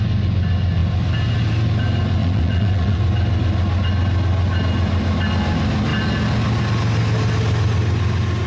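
Battery-powered Rail King toy train running along its plastic track: a loud, steady motor-and-gear hum, with short high tones coming and going over it.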